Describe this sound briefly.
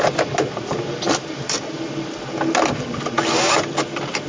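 Handling noise from mounting a marine speaker into a fibreglass boat console.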